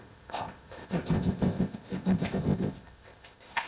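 Handling noises: a couple of sharp knocks, then about two seconds of irregular rubbing and scraping, and another knock near the end.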